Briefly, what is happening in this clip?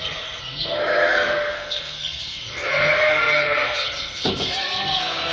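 Several sheep bleating, calls overlapping one another.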